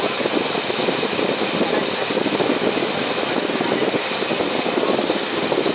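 A passenger ferry under way at sea: its engine running steadily, mixed with a loud, even rush of water and air.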